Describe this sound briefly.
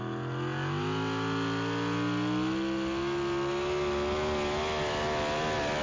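Pro stock 4x4 pulling truck's engine at full throttle under load while dragging a weight-transfer sled.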